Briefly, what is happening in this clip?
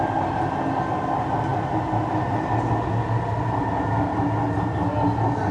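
Interior running noise of a Kawasaki C151 electric multiple unit train: a steady rumble of wheels on rail with traction motor whine.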